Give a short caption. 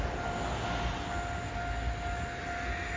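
Outdoor ambience with no train passing.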